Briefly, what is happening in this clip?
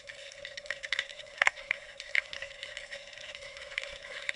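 Muffled underwater sound picked up by a GoPro hanging in the sea: water sloshing and gurgling around the camera, with many scattered clicks and crackles.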